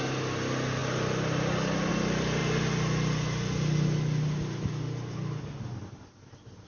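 A motor running with a steady low hum and a hiss, dying away about five and a half seconds in.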